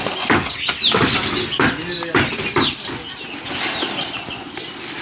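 Several sharp knocks and scrapes in the first half as wet concrete is worked in wooden formwork with a steel rod, then quieter shuffling noise.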